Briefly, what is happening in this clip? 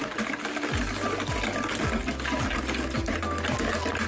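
Wire balloon whisk beating eggs, melted butter and sugar in a mixing bowl: a fast, steady rattle of clicks as the wires strike the side of the bowl.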